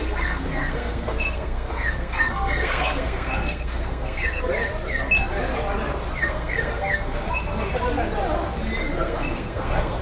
Taoyuan Station, Taiwan - Soundwalk
After getting off from the platform go through the underpass railway station, Sony PCM D50 + Soundman OKM II